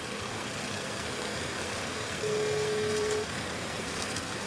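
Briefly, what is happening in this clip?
Slow motorcade of motorcycles and vehicles passing as a steady wash of traffic noise.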